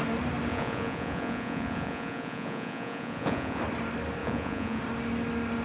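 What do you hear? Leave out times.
Tracked hydraulic excavator.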